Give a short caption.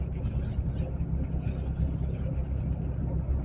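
A car engine idling steadily, heard from inside the cabin.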